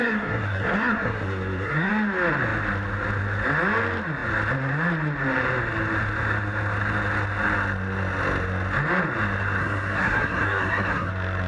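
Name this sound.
RC boat motor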